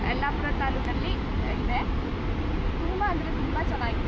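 A woman's voice talking in short phrases over a steady low rumble.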